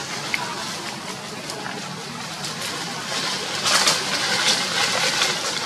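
Dry leaf litter rustling and crackling under macaques' feet and hands as they move about, busiest and loudest about four seconds in.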